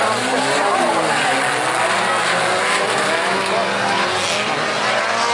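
Several old race cars' engines revving at once, their pitches rising and falling and crossing one another as the cars accelerate and lift around the track.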